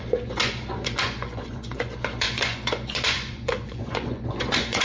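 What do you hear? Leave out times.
Spatula scraping and tapping blended mush out of a NutriBullet blender cup into a plastic tub: irregular clicks and knocks of plastic on plastic.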